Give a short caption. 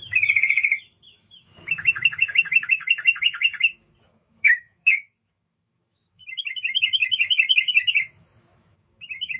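Yellow-vented bulbul calling in a cage.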